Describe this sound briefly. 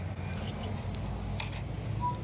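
Scattered light clicks and taps of hand tools working on a car's engine bay, over a steady low hum.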